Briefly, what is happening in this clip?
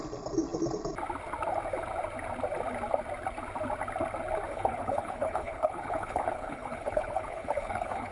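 Pool water churning and bubbling as a swimmer's front-crawl arm strokes and kicks stir it, heard from underwater as a steady rushing, with two momentary breaks.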